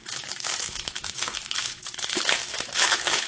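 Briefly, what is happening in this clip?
Clear plastic wrapper of a trading-card hanger pack being torn open and crinkled by hand.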